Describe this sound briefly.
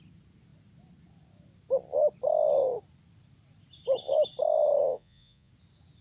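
Spotted dove cooing.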